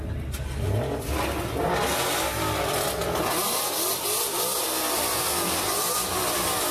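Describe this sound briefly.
Several Ford Mustangs revving their engines at the same time, many overlapping revs rising and falling.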